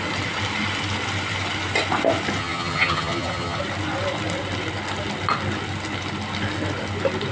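Onion-tomato masala sizzling steadily in a frying pan as thick ground coconut paste is poured onto it, with a few light knocks, the sharpest about five and a half seconds in.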